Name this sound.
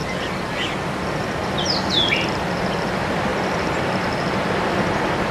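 bird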